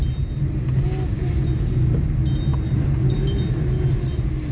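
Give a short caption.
Road vehicle on the move: a steady low rumble of engine and road noise.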